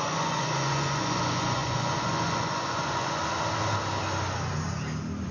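Viaris blender motor base running unloaded with no jar fitted, test-run after a repair for stiff, hard-to-turn spinning. It starts suddenly with a high, steady whine and runs down just before the end.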